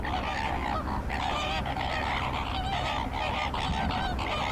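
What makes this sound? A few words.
flamingo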